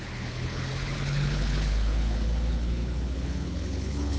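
A motor vehicle's engine running close by: a low, steady rumble that swells to its loudest about two seconds in and then holds.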